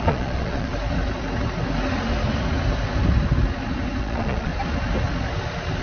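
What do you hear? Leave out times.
Ford backhoe's engine running steadily while its hydraulic boom lifts the bucket off a tire, with a couple of faint knocks.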